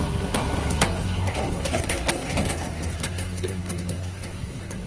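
Rice combine harvester's engine running steadily at a distance, a low even hum, with scattered sharp clicks over it in the first three seconds.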